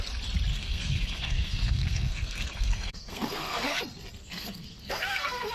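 Birds chirping over wind rumbling on the microphone. About halfway through the wind rumble stops and a few rising-and-falling calls are heard.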